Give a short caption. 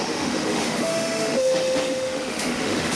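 KiHa 40 diesel railcar under way, heard from the driver's cab: a steady running rumble of engine and wheels on the rails, with clicking over rail joints and a few brief high tones.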